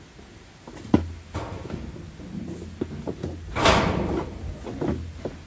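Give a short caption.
A string of irregular knocks and clunks of things being handled.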